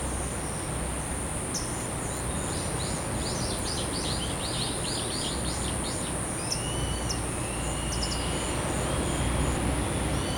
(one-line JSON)
{"title": "New Life Correction Center, Lüdao Township - Abandoned Prison", "date": "2014-10-31 07:18:00", "description": "Waves, In the Square, Birds singing, Abandoned Prison\nZoom H2n MS +XY", "latitude": "22.67", "longitude": "121.50", "altitude": "11", "timezone": "Asia/Taipei"}